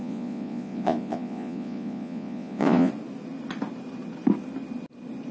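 Knocks on a wooden cutting board as a mixer jar and a glass are set down and moved: two light clicks, then a sharp knock about two and a half seconds in and another about four seconds in, over a low steady hum.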